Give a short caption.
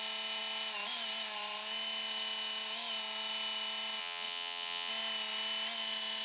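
Crane truck's engine and hydraulic pump running steadily with a high whine while the knuckle-boom crane lifts and swings a heavy milling machine.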